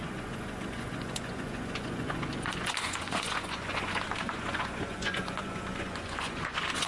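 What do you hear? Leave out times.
Car tyre rolling over and crushing a pile of plastic disposable lighters, with repeated sharp cracks and snaps over the car's engine running low.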